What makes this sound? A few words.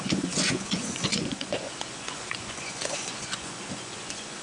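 shell reloading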